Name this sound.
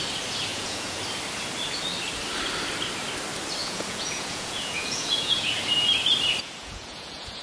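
birds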